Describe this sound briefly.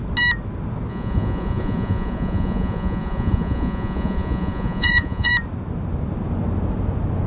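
Crashed FPV quadcopter beeping to be found.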